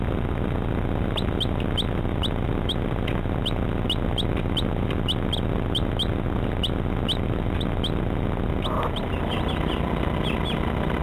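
A young chick peeping: a steady series of short, high cheeps, about two a second. Near the end, fainter chirping.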